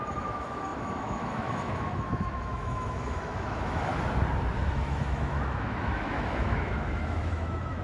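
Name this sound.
fire engine siren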